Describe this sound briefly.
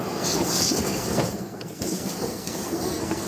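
Steady driving noise of a truck towing a riding mower across wet, gravelly pavement: engine and tyres rolling, with wind on the microphone.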